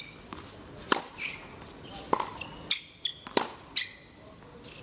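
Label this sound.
tennis racket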